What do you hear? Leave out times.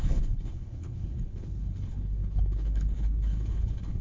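GAZelle Next minibus on the move, heard from the passenger cabin: steady engine drone and road rumble. Two thumps from bumps or the body.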